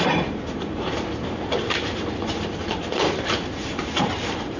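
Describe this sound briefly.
A small cardboard box being handled and opened.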